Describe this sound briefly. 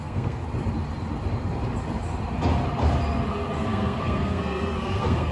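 Keio Inokashira Line 1000-series electric train pulling into the platform, its wheels and running gear rumbling steadily.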